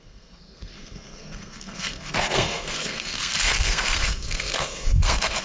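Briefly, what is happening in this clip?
Rustling and crackling handling noise.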